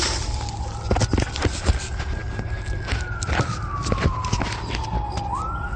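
Several sharp knocks of small wooden blocks being set and shifted on a cinder block and plank floor. Behind them a faint siren wails, rising and falling slowly.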